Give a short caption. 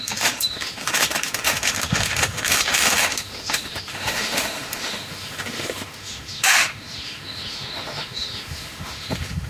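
Small birds chirping over and over in short, high, thin notes, over uneven rustling and handling noise.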